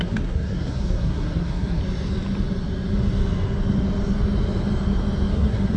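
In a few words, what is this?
engine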